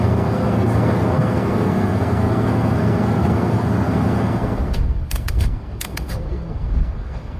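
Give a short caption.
An engine drones steadily with a low, even hum.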